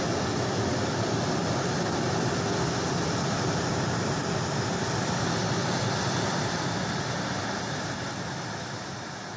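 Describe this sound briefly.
A KC-135R Stratotanker's CFM56 (F108) turbofan engines running on the ground.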